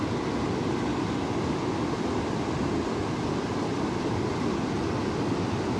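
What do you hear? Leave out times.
Whitewater rapids of a mountain river rushing steadily around boulders, a loud, even roar of water.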